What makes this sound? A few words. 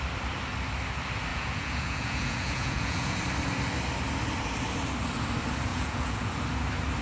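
ambient noise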